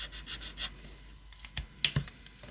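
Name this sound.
marker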